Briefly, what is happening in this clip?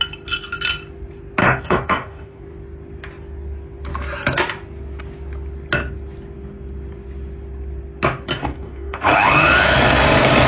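Scattered clicks and knocks of utensils against a glass mixing bowl as mashed banana goes into the creamed butter mixture.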